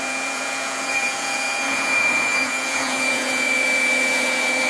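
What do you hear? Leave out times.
Corded electric leaf blower running steadily with a loud whine over rushing air.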